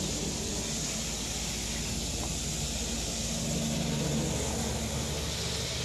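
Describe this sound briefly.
Water spraying from a hose onto a pickup truck and the wet ground, a steady hiss, over a low steady hum.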